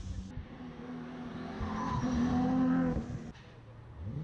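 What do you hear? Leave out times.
Classic cars accelerating hard one after another, their engines revving up through the gears in several short runs.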